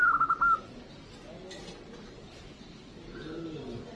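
Caged zebra dove (perkutut) singing. A loud phrase of quick, clipped cooing notes fills the first second, then a quieter pause with a single click.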